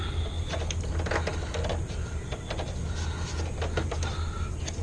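Insulated wires being handled and bent into place inside a metal breaker panel: scattered small clicks and taps of the wires against the box, over a steady low hum.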